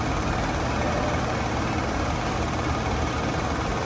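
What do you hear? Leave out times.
A heavy gear-cutting machine running with a steady low drone.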